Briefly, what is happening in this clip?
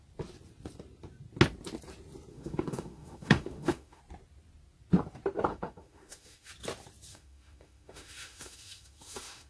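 Model locomotive's card box being handled and opened.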